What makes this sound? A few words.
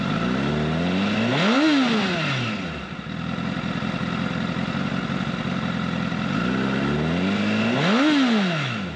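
motorcycle engine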